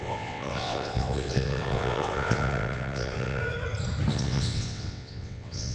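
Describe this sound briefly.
Basketball dribbled and bounced on a wooden gym floor during play, among the indistinct calls and chatter of players and spectators in a large gym.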